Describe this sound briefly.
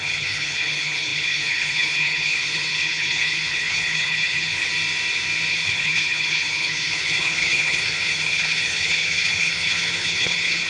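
Snowmobile engine running steadily as the sled travels along a snow trail.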